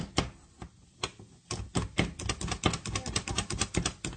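Pampered Chef plunger food chopper being pumped by hand to chop an onion: rapid plastic clacking of the plunger and blades, several strokes a second, with a brief pause about a second in.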